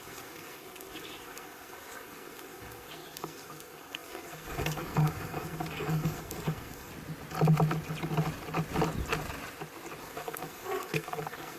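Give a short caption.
European greenfinches feeding and squabbling at a dish of sunflower seeds: many sharp taps and clicks of bills on seeds and the metal dish, and of feet on the wooden perch. Louder flurries of wingbeats and scuffling come several times.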